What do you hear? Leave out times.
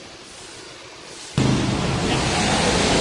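A vehicle engine runs steadily with a rushing noise.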